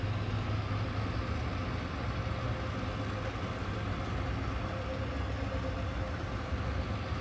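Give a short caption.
Electric low-moisture (dry) carpet-cleaning machine running steadily as it is worked over low-pile carpet: a constant motor hum with a steady hiss over it.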